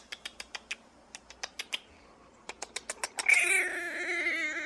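A small puppy makes a quick run of sharp little clicks, like snapping teeth. About three and a half seconds in it breaks into a louder, wavering high-pitched growl that lasts about a second and a half.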